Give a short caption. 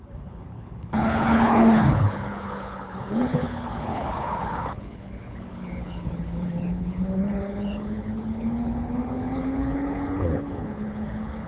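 Performance car engines accelerating hard on a city street, heard in several cut-together clips.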